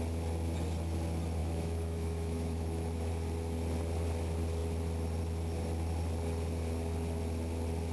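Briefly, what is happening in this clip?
Cessna light aircraft's single piston engine and propeller running steadily in level flight, heard inside the cabin as a loud, even drone with a strong low hum.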